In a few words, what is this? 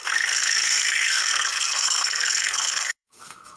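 file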